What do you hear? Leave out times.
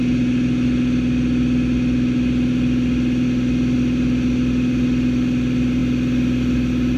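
Engine and propeller of a single-engine light airplane running steadily, heard from inside the cockpit: one strong, unchanging hum.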